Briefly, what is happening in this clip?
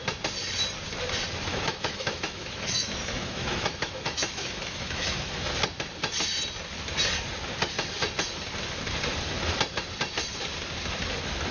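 Loaded covered hopper cars of a grain train rolling past, their steel wheels clacking over the rail joints in repeated sharp clicks over a steady rolling noise.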